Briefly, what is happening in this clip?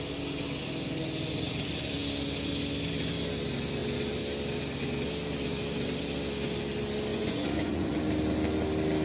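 Walk-behind push lawn mower with a 190cc Honda petrol engine running steadily while cutting grass.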